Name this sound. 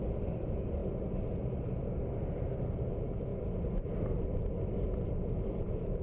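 car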